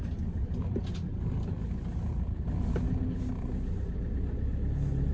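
Steady low road rumble inside a moving van's cabin: engine and tyres while driving, with a couple of light knocks.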